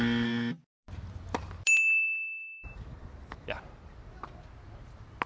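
A low, steady buzz lasting under a second, then, after a short gap, a bright ding that rings on one high note for about a second. A few faint sharp knocks of tennis balls being struck come before and after.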